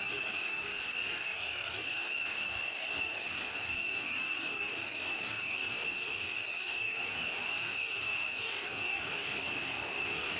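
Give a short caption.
F-15 Eagle fighter jets' twin turbofan engines running at taxi power: a steady high turbine whine with two held high tones over a rushing jet noise, unchanging throughout.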